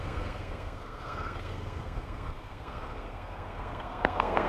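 Traffic heard through a motorcycle helmet camera: a steady low engine rumble under rushing road and wind noise. A few sharp clicks come near the end, then the rushing noise swells.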